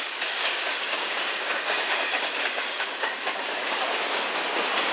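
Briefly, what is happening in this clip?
Freight cars of a passing mixed freight train (tank cars, boxcars, covered hoppers) rolling by close at hand: a steady rolling noise of steel wheels on the rails with repeated clicks as the wheels cross rail joints.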